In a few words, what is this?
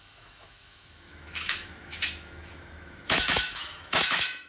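airsoft pistol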